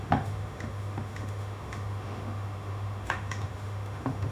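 Wooden rolling pin rolling out dough on a round wooden board: scattered light clicks and knocks, two sharp ones near the start and one about three seconds in, over a faint low hum.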